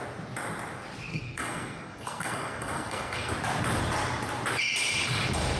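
Table tennis rally: the plastic ball clicking off the paddles and the table in a quick back-and-forth. It gets louder near the end.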